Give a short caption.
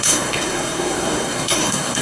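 Irregular small metal clicks of a hook pick working the pin stack of a brass five-pin Ifam euro cylinder.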